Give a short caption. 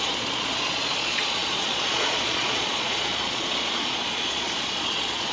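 Pressure washer spraying water onto a car's sand-covered bodywork: a steady hiss of spray over the running pump.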